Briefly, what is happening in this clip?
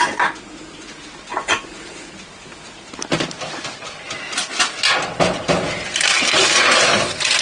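A baking tray being taken out of a countertop electric oven and handled: a few light clicks.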